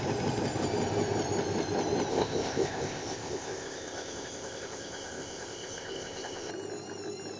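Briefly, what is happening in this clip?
Hoover Optima OPH714D washing machine with a steady hum underneath.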